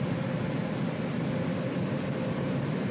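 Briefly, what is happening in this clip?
Automatic car wash drying blowers running, a steady rush of air heard from inside the car, slowly getting quieter.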